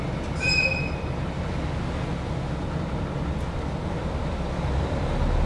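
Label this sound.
diesel railcar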